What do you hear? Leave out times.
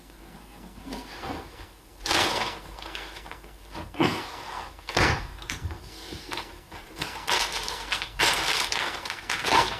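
Parts of an HVLP paint sprayer being handled and set down on the floor: irregular knocks and clatter of plastic and metal pieces, with stretches of rustling packaging.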